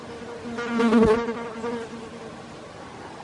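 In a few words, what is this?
cicada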